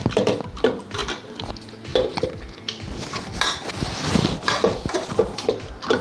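A metal potato masher mashing boiled green peas and potatoes in an aluminium pressure cooker, knocking and clanking irregularly against the bottom and sides of the pot.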